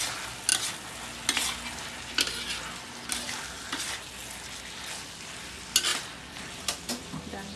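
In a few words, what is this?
wok spatula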